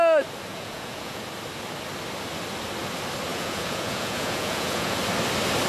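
Waterfall pouring into a plunge pool: a steady rush of water that slowly grows louder. A loud, long held shout drops in pitch and cuts off about half a second in.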